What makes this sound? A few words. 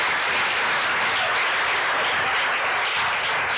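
applause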